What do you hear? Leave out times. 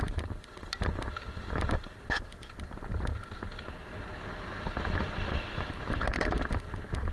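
Mountain bike descending a rough dirt trail at speed: tyres rumbling and crunching over dirt and loose rocks.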